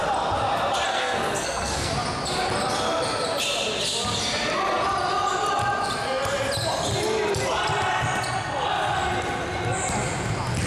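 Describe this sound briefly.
Basketball bouncing on a wooden gym floor during play, with players' and onlookers' voices calling out throughout, echoing in a large sports hall.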